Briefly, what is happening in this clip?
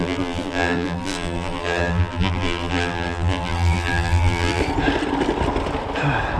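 Mountain bike rolling fast along a dirt forest singletrack: tyre rumble on the trail and rattle of the bike, with wind noise on the microphone.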